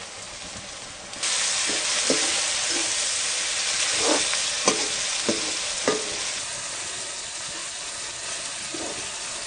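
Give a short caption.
Food frying and sizzling in a pan while it is stirred, with knocks and scrapes of the stirring spoon against the pan.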